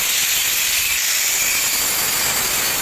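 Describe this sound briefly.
Angle grinder grinding steel.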